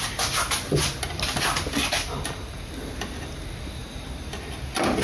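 Small clicks and rustles of a hand working in the engine bay, then one sharp click about five seconds in as the oil dipstick is drawn out of its tube to check the oil level.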